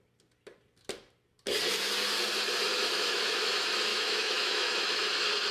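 A few clicks as the cup is seated on a Nutribullet personal blender, then just under one and a half seconds in its motor starts suddenly and runs steadily, grinding flaxseed into meal.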